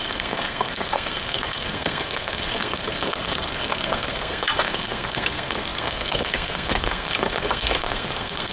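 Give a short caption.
Steady rain: an even hiss with scattered sharp taps of drops landing close by.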